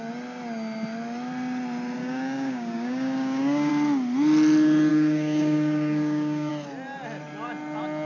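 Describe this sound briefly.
Motor and propeller of a Flex Cap 232 aerobatic RC model plane in flight, a buzzing drone whose pitch rises and falls with the throttle.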